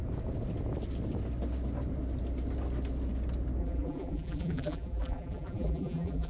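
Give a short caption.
Fishing boat's engine running with a steady low drone, with scattered knocks and rattles from the trawl net and gear being handled on deck.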